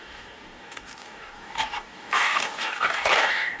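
Hands handling a paper card and crafting supplies on a cutting mat. After about two seconds of near silence comes a short run of light scraping and rustling sounds, with a louder one near the end.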